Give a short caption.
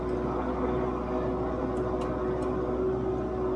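Kubota MX5400 tractor's diesel engine running steadily under load, with a constant droning tone, while it drags a land plane through dirt. A few faint clicks.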